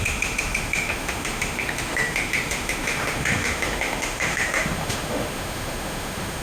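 Cat licking its paw while grooming: quick, even clicks of the tongue, about four or five a second, which stop about five seconds in.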